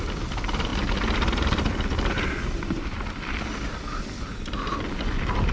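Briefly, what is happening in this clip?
Mountain bike riding down a rough dirt trail, heard from a camera carried on the ride. Wind rumbles on the microphone over a steady rush of tyre noise, and the bike knocks and rattles often over bumps.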